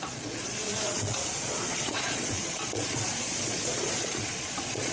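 Beef bones frying and sizzling in a metal pot while a spoon stirs and scrapes against the pot, with sharp clinks every second or so, the loudest about two and a half seconds in.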